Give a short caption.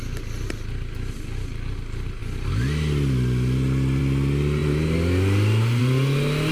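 Motorcycle engine heard from the rider's seat under wind rush.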